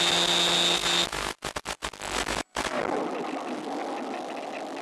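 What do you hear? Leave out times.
Electric motor and propeller of a Cularis motor glider, heard through the onboard FPV link.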